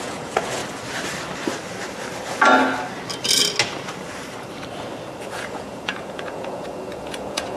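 Metal tools or parts being handled: one clank with a short metallic ring about two and a half seconds in, then a quick rattle of clinks a second later, with a few faint ticks around them.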